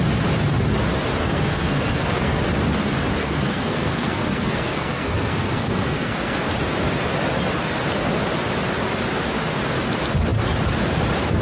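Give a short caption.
Thunderstorm: steady rain with repeated low thunder rumbles.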